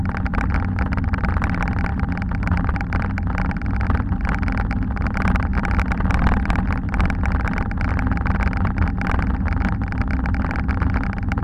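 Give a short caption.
Bicycle rolling along a concrete block-paved bike path, heard through a bike-mounted action camera: a steady rumble with a fine, irregular rattle from the tyres running over the paving joints.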